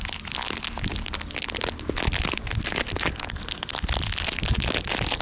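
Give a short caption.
Plastic bags crinkling and crackling as they are handled and pulled open, a dense run of quick irregular clicks.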